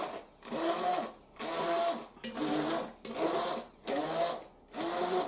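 Hand-held immersion blender puréeing thick broccoli soup, pulsed on and off about once a second: its motor whirs up with each press and drops away between presses.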